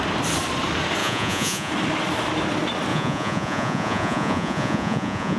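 Steady loud rumble of heavy vehicles passing, with brief hissing bursts about a half and one and a half seconds in.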